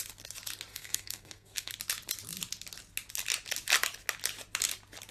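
Foil wrapper of a Pokémon card booster pack crinkling and crackling in the hands as it is torn open, with the loudest crackle about three and a half seconds in.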